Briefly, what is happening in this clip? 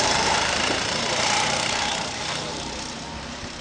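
A go-kart engine passing on the track: its buzz grows louder and climbs in pitch as the kart accelerates.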